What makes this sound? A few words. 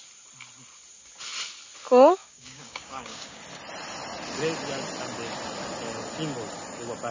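human voice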